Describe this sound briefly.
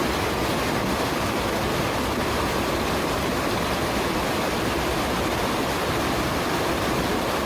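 Small mountain waterfall cascading over boulders into a pool: a steady, unbroken rush of falling and churning water.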